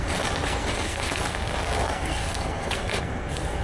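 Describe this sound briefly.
Steady low rumble of warehouse background noise.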